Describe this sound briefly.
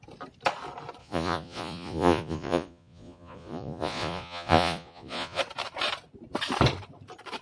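Hands handling plastic plumbing parts, fitting a white plastic pressure relief valve onto a water heater's inlet: irregular clicks, taps and scrapes.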